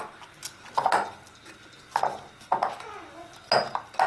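Hands punching and kneading a ball of oiled spinach dough in a glass bowl: a series of sharp slaps and knocks, about one a second, with soft squishing between them.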